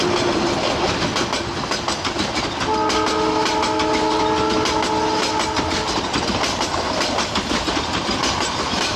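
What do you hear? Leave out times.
ALCO YDM-4 metre-gauge diesel locomotive approaching with its dynamic brakes applied to slow the train.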